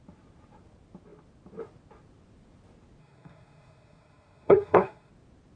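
A few light taps and scrapes of a spatula in a plastic bucket, then two sharp knocks close together about four and a half seconds in as the plastic bucket is set down on a wooden table.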